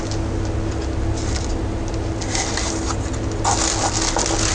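A few soft taps and rustles from a cardboard box and paper packing being handled, over a steady low electrical hum.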